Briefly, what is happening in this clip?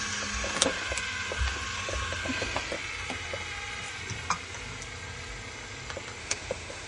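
K'nex ball machine running: plastic balls rolling along the plastic track in two long swells of rolling noise.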